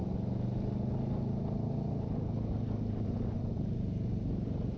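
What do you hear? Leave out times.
Kawasaki Vulcan 500's parallel-twin engine running through fishtail exhaust tips fitted with homemade silencers while the motorcycle is ridden.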